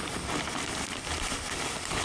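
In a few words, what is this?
plastic bag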